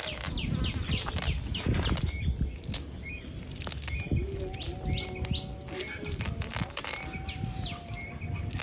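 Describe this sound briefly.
Frequent sharp clicks and rustles as a cast net is pulled about and small fish are picked out of it on wet ground, with birds chirping faintly behind.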